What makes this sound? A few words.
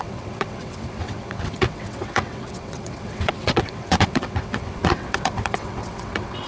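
fork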